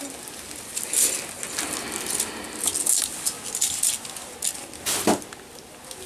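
Scattered light rustling and clinking of small objects being handled, with one sharper rustle about five seconds in.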